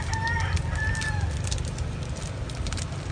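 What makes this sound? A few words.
rooster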